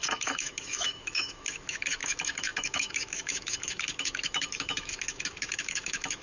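Metal fork whisking a raw egg in a ceramic bowl, rapid clicking as the tines strike the bowl several times a second, stopping near the end.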